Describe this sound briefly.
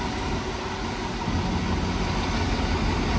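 Alsthom diesel-electric locomotive's engine running with a steady low rumble.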